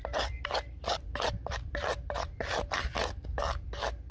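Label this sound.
spatula scraping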